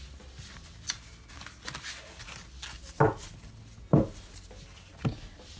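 Oracle cards handled on a cloth-covered table: faint rustling and light clicks, then three sharp knocks about a second apart from halfway through, as the deck or cards are set or tapped down.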